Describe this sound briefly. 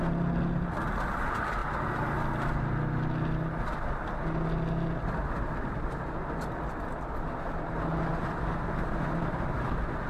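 A car driving on a freeway, heard from inside the car: steady, muffled road and engine noise.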